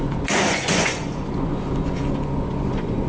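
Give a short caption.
An engine idling steadily with a low hum, with a few short metal clanks and rattles of scrap being handled on a trailer.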